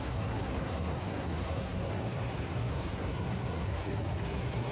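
Steady rush of a strong natural spring's water pouring out and churning into its pool.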